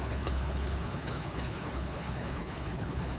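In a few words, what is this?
background rumble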